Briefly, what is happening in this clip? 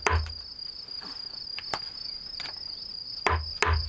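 Crickets chirping in a steady, fast-pulsing high trill. Early on, three bursts of rapid knocking are the loudest sound, each a quick series of sharp hits.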